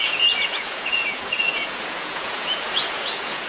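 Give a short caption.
Outdoor nature ambience: small birds chirping and twittering in scattered bursts over a steady hiss.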